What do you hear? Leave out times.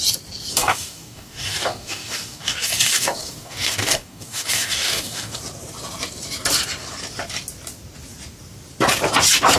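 Printed paper sheets and inkjet transparency film rustling and crackling as they are handled, flipped and laid over one another, in short scattered rustles.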